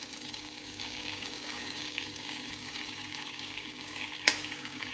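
Melted butter bubbling and sizzling faintly in a small saucepan as spoonfuls of flour go in, the start of a butter-and-flour roux. A spoon taps once sharply about four and a half seconds in.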